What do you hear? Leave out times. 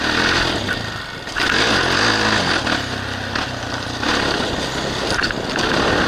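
Suzuki LTZ 400 quad's single-cylinder four-stroke engine revving up and down as it is ridden around a dirt track.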